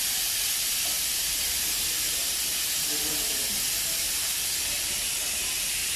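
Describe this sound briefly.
A steady, high hiss that holds at an even level throughout.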